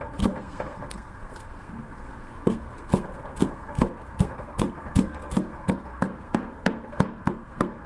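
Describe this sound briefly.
Kitchen knife chopping vegetables on a wooden cutting board.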